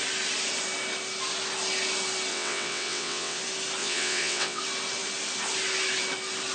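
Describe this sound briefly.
Henry canister vacuum cleaner running steadily on its high setting, a constant rushing hum with a steady whine. There are a few brief knocks.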